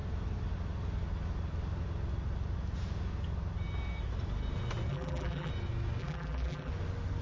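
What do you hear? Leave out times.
A forklift engine runs under a steady low hum while the forklift carries a pallet of roof tile toward a pickup bed.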